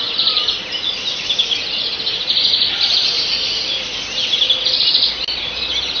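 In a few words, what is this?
nature ambience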